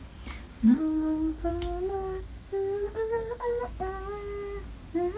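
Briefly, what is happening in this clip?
A woman softly humming a tune.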